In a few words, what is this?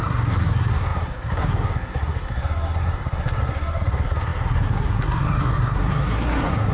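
motorcycle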